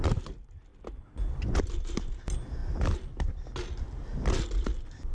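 BMX bike rolling on concrete, with a run of sharp knocks and clanks as the bike and tyres hit the ground, over a low wind rumble on the microphone. It comes during a manual-to-barspin attempt that fails.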